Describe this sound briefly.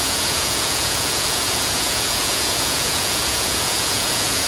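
A wide curtain waterfall, many streams pouring over a cliff into a plunge pool, making a steady, even rush of falling water.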